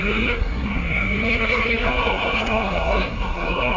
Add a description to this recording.
A group of elderly people are practicing singing chorus, Binaural recording, Zoom H6+ Soundman OKM II ( SoundMap20131122- 6 )